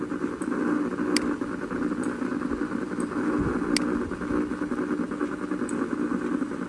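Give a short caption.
Steady droning background noise.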